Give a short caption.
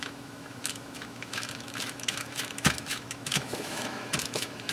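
Hands smoothing and pressing a sheet of thin translucent paper flat onto card, making light paper crinkling and crackling.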